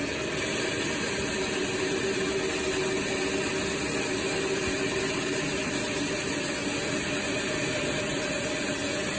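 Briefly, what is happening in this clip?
Large industrial band saw running, a steady, unbroken mechanical noise.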